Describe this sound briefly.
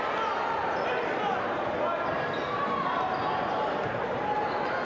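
Basketball game on a hardwood gym court: the ball bouncing on the floor under steady crowd noise and voices echoing through the hall.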